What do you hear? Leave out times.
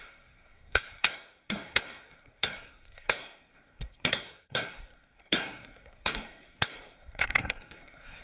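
Revolver and other gunfire on a shooting range.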